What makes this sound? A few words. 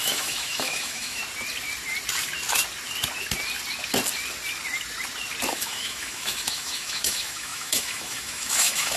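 knife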